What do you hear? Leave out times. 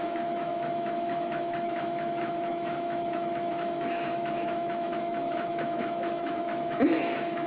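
Electric treadmill running: a steady motor whine with the whir of the moving belt, and a few light knocks as cats step and hop on the deck.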